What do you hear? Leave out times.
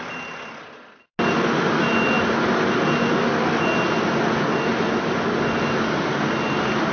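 Heavy-haulage truck's diesel engine running, with a reversing alarm beeping over and over.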